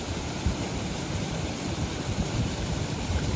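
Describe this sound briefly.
Shallow rocky stream running over stones and down a small cascade: a steady rush of water.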